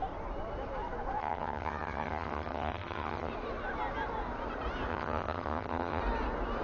Vistula riverbank, Kraków, Poland - (722 UNI) Children playing in distance on snowy winter Sunday
Recording of children playing taken from across the river. During the time of recording on tram passed on the bridge on the left and one train on the bridge on the right.
Recoreded with UNI mics of Tascam DR100 MK III.